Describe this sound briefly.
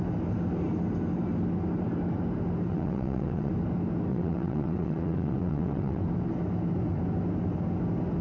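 Steady cabin noise of a Boeing 737-800 in cruise or descent, heard from a window seat over the wing: the drone of its CFM56-7B turbofan engines and rushing air, with a steady low hum under it.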